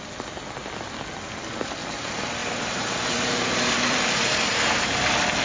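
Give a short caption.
Cars driving through standing water on a flooded, wet road: tyres hiss and splash through the puddles while engines run.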